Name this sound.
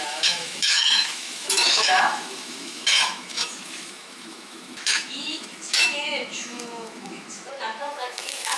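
frying pan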